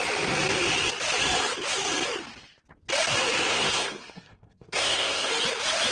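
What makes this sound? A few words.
angle grinder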